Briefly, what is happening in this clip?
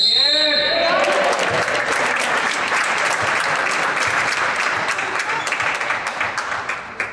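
Basketball game in a sports hall: players and spectators call out while the ball bounces on the court floor.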